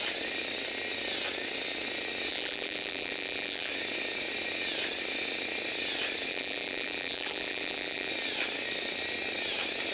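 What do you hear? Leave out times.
Lego Technic walking robot's small electric motor whining steadily through its train of plastic gears.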